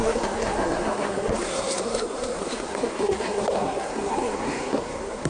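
Honeybees buzzing en masse around an open hive, just shaken out of their package into it. A sharp knock sounds about one and a half seconds in, with a few lighter knocks later.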